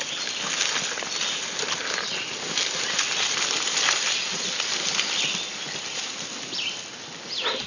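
Bicycle with a homemade trailer rolling through forest undergrowth: leaves and brush rustle and crackle under the tyres and against the frame, fading somewhat as it moves away near the end.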